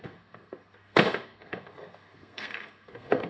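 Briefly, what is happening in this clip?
A plastic engine-bay cover being unclipped and handled: a series of plastic knocks and clicks.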